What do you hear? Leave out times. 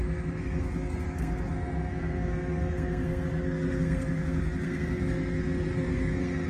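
Steady engine drone.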